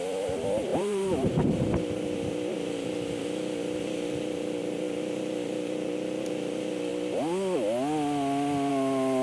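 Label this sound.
motorcycle engine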